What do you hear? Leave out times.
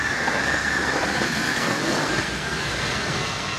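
NS InterCity electric train passing over a level crossing.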